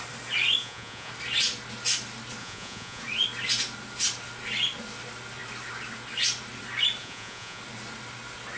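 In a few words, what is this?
bird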